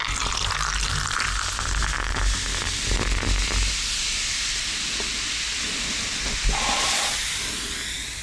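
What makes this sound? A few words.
pouring drink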